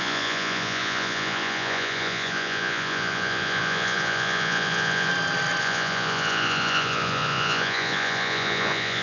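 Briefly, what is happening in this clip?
Stick vacuum running over a shag rug with a steady motor whine that sags briefly in pitch several times as the floorhead is pushed into the pile.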